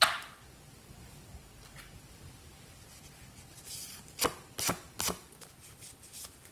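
Hands handling small plastic squeeze bottles: a sharp click a moment in, then a soft rustle and three quick clicks near the end.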